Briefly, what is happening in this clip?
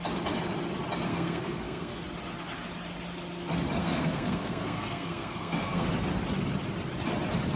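Hydraulic metal-chip briquetting press and its chip conveyor running: a steady hum of the hydraulic pump motor under continuous rattling, scraping mechanical noise.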